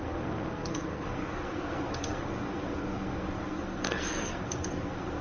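A few faint computer mouse clicks, scattered over near-silent room tone.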